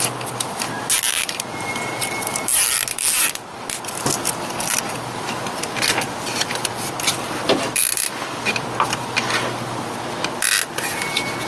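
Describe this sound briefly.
Plastic cable ties being worked around a fuel hose: short scraping rustles from handling the ties.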